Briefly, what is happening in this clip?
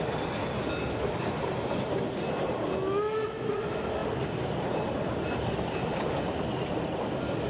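Narrow-gauge steam locomotive starting away.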